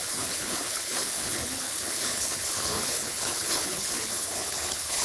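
Scallops in their half-shells with oil sizzling steadily over a flaming charcoal grill, with a light crackling.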